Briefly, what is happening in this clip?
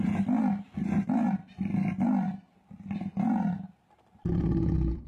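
Leopard sawing call.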